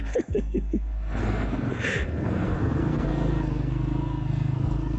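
Motorcycle engine running steadily as the bike passes close by, a low drone that starts about a second in.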